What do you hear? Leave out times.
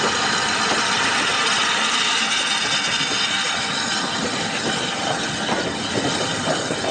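Narrow-gauge double Fairlie steam locomotive 'David Lloyd George' running past with its train of carriages.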